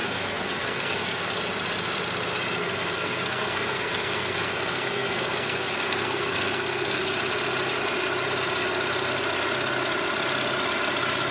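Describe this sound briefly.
Cat 637 twin-engine scraper's diesel engines running under load as it loads dirt in the cut, a loud, steady heavy-engine drone.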